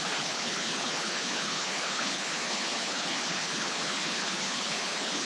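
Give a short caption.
Underground waterfall in a cave pouring into a pool: a steady, unbroken rush of falling water.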